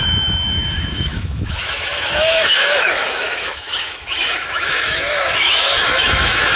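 Radio-controlled buggy running, its motor giving a high steady whine over the noise of its tyres, with wind rumbling on the microphone.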